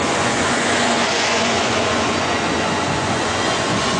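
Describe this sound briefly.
Shore Line East diesel commuter train pulling out of the station and gathering speed past close by: a steady engine hum, a thin whine that slowly rises in pitch, and wheels rumbling on the rails.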